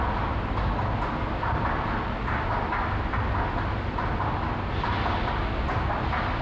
Rüttenscheid, Essen, Deutschland - essen, rüttenscheider str, subway station
In einer U Bahn Station. Der Klang der Rolltreppen. Gegen Ende ein Martinshorn das von der Straße herunterschallt.
Inside the subway station. The sound of the moving stairways.
Projekt - Stadtklang//: Hörorte - topographic field recordings and social ambiences